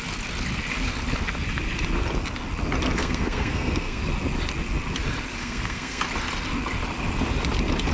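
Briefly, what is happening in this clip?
Rocky Mountain Element C70 full-suspension mountain bike descending a dirt singletrack: knobby tyres rolling over packed dirt, with a steady stream of small knocks and rattles from the bike over bumps.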